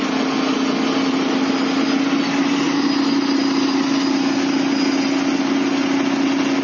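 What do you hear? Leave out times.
Diesel engine of a large tracked hydraulic excavator running steadily, its note stepping slightly in pitch a couple of times.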